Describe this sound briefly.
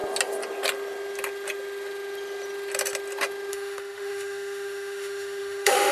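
Scroll saw running with a steady hum, its reciprocating blade cutting small circular parts from a thin sheet.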